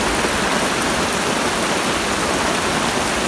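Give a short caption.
Steady rain falling on forest. It makes an even, unbroken hiss with no thunder.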